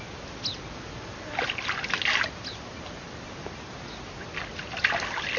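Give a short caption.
Hands scooping and splashing water in a shallow pool while washing the face.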